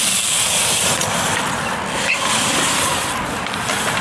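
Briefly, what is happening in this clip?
BMX bike tyres rolling through a concrete skatepark bowl.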